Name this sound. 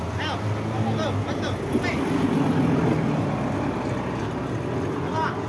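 buggy engine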